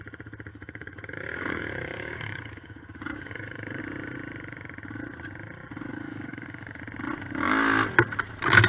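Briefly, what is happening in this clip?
Single-cylinder four-stroke enduro motorcycle engines running off-road, revving up and down at low speed.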